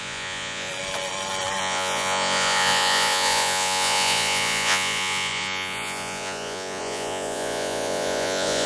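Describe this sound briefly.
Small engines of go-karts and mopeds running around an asphalt track, rising and falling in pitch as they rev and pass.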